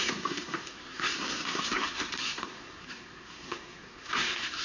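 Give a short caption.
An old paper tourist brochure being handled: unfolded, leafed through and folded shut by hand.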